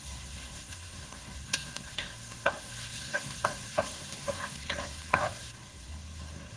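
Chopped garlic sizzling in hot oil in a granite-coated frying pan as a wooden spatula stirs it, with a series of sharp knocks of the spatula against the pan. The sizzle eases about five and a half seconds in.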